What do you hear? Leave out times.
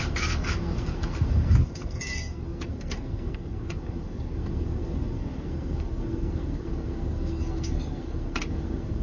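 A car engine running steadily with a low hum.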